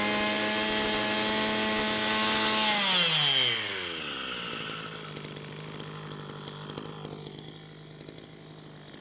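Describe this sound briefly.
Stihl FS26S 26 cc two-stroke brush cutter engine idling.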